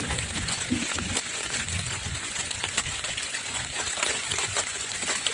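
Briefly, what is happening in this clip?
Light rain falling on a camping tarp overhead: a steady hiss with many small, irregular drop ticks throughout.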